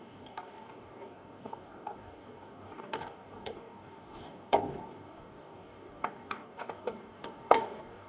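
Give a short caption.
Irregular small clicks and taps of a screwdriver working the screws of a metal print head adapter board in a UV printer's carriage as the screws are loosened.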